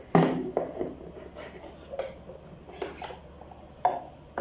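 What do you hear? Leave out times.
Handling knocks and light clatter as a gourd is set down on a table and a pyrography pen and its cord are laid into a wooden box.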